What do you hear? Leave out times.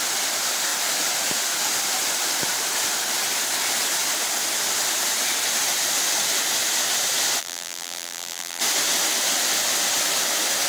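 Small waterfall spilling over stepped rock ledges into a creek pool: a steady rushing hiss of falling water.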